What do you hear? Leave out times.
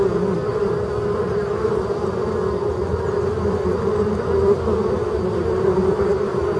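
Honeybees buzzing at a hive's flight entrance.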